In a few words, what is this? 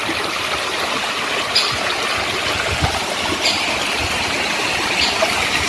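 stream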